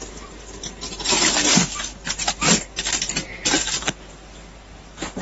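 Aluminium foil crinkling in short bursts as it is pressed over a pot to seal it for dum cooking, with light knocks as a glass lid goes on top and a louder thud near the end.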